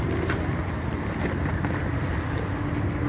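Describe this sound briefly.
Steady low rumble of car engines and street traffic.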